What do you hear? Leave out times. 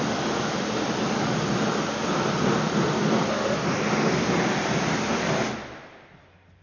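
Pressure-washer jet spraying water onto a foam-covered engine part on a tiled floor.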